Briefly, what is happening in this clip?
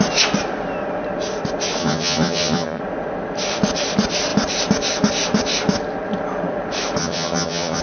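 Brush scrubbing isopropyl alcohol over an iPhone 8 logic board to clean off leftover flux.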